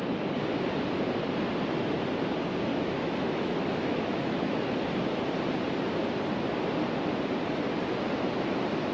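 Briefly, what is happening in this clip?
Steady, even rushing of surf breaking along a flat sandy shore, mixed with wind on the microphone.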